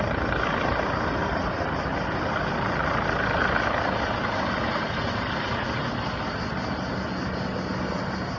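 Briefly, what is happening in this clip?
Steady engine drone.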